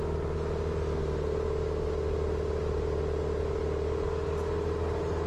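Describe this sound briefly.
Jeep Renegade's engine while driving.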